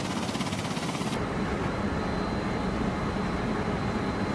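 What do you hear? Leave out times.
MV-22 Osprey tiltrotor's turbine engines and proprotors running: a steady rush with faint whining tones. The sound changes abruptly several times, as from spliced shots.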